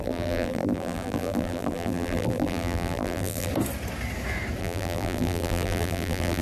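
Heavy curved chopping knife hacking through a sweetlip emperor fish's head and bones on a wooden chopping board: a string of sharp, irregular chops, most of them in the first four seconds, fewer after.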